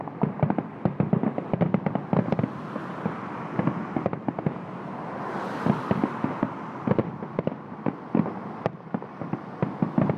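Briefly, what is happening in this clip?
Fireworks display.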